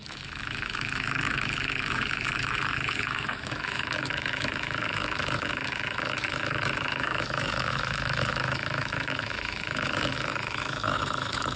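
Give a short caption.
Hot water poured into a stainless-steel mug, with handling noise that fits the marshmallow's plastic wrapper.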